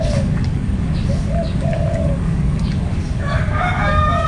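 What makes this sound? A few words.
birds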